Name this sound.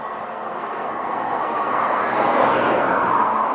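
vehicle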